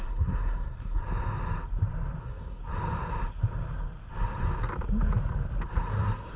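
Wind buffeting the microphone with a constant low rumble, overlaid by a hissing swell that rises and falls about every second and a half.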